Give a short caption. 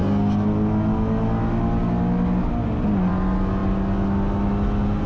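Modified K24 2.4-litre four-cylinder of a 2012 Honda Civic Si, heard from inside the cabin. It holds steady at roll-race cruise.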